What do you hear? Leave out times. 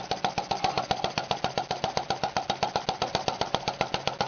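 Paradox flame licker gas engine running on illuminating gas, with a quick, even beat of strokes.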